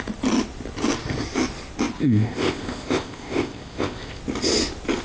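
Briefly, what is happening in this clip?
Close-up chewing and crunching of crispbread (knäckebröd) topped with ham and soft cheese.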